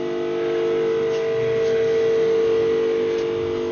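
Steady hum from an electrical appliance, several held tones at once, swelling slightly in loudness toward the middle.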